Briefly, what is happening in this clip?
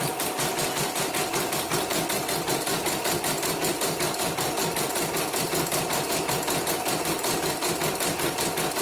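CNY computerized embroidery machine stitching a design at speed during a test run after servicing, a rapid, even needle clatter.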